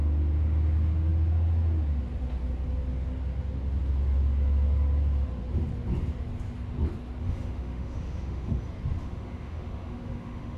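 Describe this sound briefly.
Moving bus heard from inside: a steady engine and drivetrain hum over a low road rumble.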